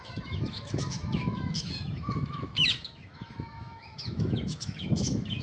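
Indian ringneck parakeets chattering with rapid high chirps and squawks, with one loud, shrill screech about two and a half seconds in.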